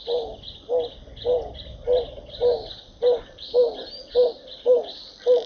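Wild animal call: a short low note repeated evenly, a little under two times a second, over a continuous high-pitched background chorus.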